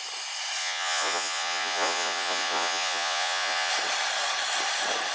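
Oxy-acetylene heating torch burning with a steady hiss, putting heat into a bent steel scraper sideboard to heat-shrink it straight.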